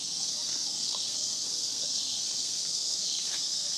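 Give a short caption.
Steady high-pitched chorus of insects, with a few faint clicks and smacks of a dog biting and tearing at a raw beef oxtail.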